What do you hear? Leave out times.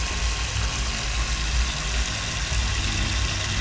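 Tap water spraying through a clip-on water-saving sprinkler aerator into a sink basin, a steady hiss.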